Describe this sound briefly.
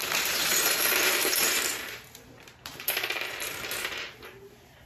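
Small plastic Lego pieces tipped out of a plastic bag, clattering and scattering across a wooden floor.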